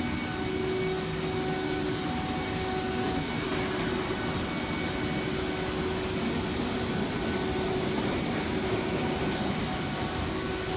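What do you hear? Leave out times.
Industrial panel edge sanding and milling machine running, with its dust extraction: a loud, steady machine drone with several held tones over a dense rushing noise.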